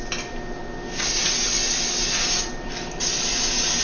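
Aerosol cooking spray can hissing as it greases a slow cooker crock, in two long bursts of about a second and a half each, the second starting about three seconds in.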